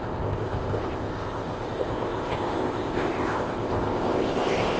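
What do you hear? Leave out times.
Sea surf washing against the rocks of a jetty, with some wind noise on the microphone.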